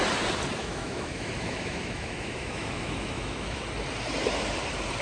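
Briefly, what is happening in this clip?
Small waves breaking and washing up a sandy beach, each wash swelling and fading.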